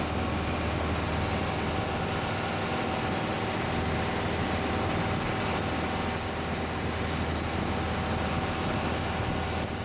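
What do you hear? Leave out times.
A passenger ferry's engine running steadily under way, a constant low hum with a steady thin whine above it, over an even rush of wind and water.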